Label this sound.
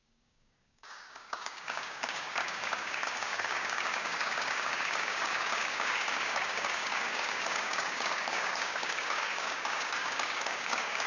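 audience applause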